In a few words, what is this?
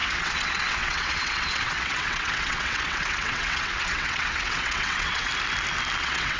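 crowd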